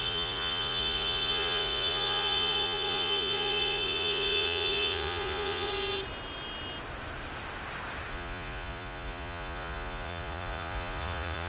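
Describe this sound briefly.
A column of diesel farm tractors driving past, engines running and tyres on the road.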